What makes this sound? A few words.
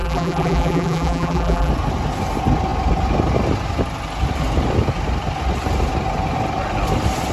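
boat engine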